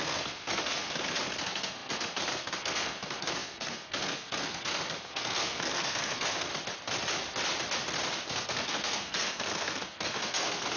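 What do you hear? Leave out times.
Vedikkettu firecrackers exploding in a dense, unbroken barrage, bang after bang running together.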